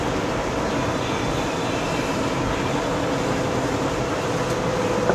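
Steady mechanical background hum with a faint steady tone running through it.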